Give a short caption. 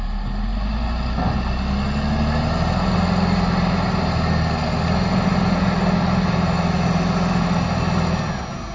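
Cat D7R crawler bulldozer's diesel engine working hard as it pushes brush, with a thin high whine over the engine.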